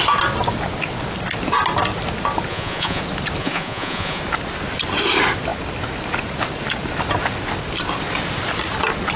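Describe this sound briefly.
Close-miked eating of doenjang noodle soup.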